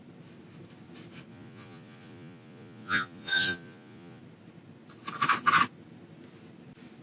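A paintbrush clinking and scraping against a metal watercolor palette tin as it is dipped and worked in the paint, in two short bursts about two seconds apart, the first with a brief ring.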